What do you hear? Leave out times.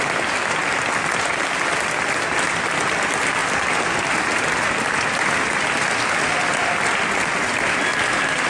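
Audience applauding steadily in a large cathedral, a dense even patter of many hands clapping.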